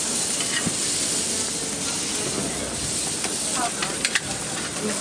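Tartiflette of potatoes, onions and lardons sizzling in a large hot pan while it is stirred, with a few sharp utensil clicks.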